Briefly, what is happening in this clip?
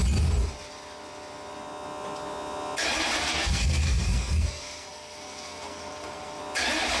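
Carbureted V8 in a Mazda Miata trying to start cold.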